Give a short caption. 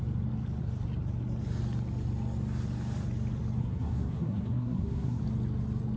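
Boat motor running steadily at slow trolling speed, with water and wind noise around it. Two brief knocks sound over it.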